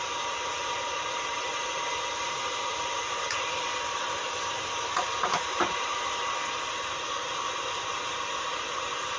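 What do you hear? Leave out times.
Steady machine hum with hiss, holding a fixed pitch throughout.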